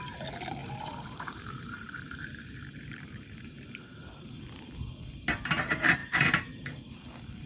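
Water poured into a small camping cook pot, the pitch rising as it fills, over steady chirping of crickets. A few loud knocks and clatters come about five and a half to six and a half seconds in.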